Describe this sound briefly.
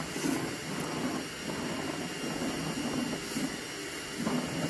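Karcher K2 pressure washer running with a T150 rotary patio cleaner head pressed to a concrete slab: a steady hiss of high-pressure spray under the hood, over a faint steady whine.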